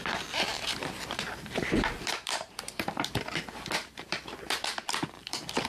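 Stiff clear plastic packaging crinkling and crackling as it is handled and pried open by hand, with sharp irregular cracks throughout.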